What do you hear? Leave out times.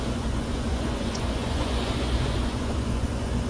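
Ocean surf ambience.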